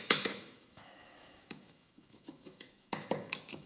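A small hand tool scraping and clicking against the car's metal window trim as dirt and old nest debris are picked out. The sharp scrapes come in two short clusters, near the start and again about three seconds in, with a few light ticks between.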